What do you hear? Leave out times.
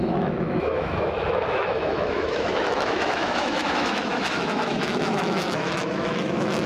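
Sukhoi Su-30MKM fighter's twin AL-31FP turbofan jet engines running loud and continuous through aerobatic manoeuvres. The tone sweeps up and down again and again as the jet moves about overhead.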